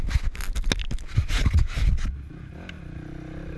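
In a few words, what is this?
camera handling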